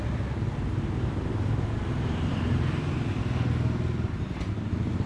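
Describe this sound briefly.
A road vehicle's engine running steadily amid traffic noise.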